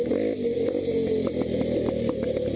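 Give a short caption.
Dirt bike engine running under way on a rocky trail, its pitch rising and falling with the throttle, over a constant clatter of knocks from stones and the bike's parts on the rough ground.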